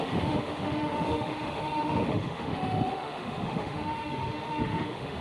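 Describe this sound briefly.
Passenger train running at speed, heard from an open coach doorway: wheels rumbling and clattering on the rails with wind rushing past.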